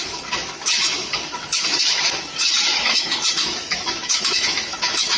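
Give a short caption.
Skew rolling mill rolling red-hot steel bar into balls: a loud, continuous mechanical din with repeated surges of hiss and scattered sharp knocks.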